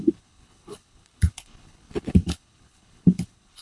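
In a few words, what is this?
laptop keyboard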